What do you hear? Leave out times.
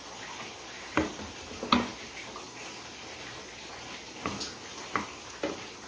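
A spoon clinking on a glass baking dish while creamy chicken sauce is spooned over fried potato slices.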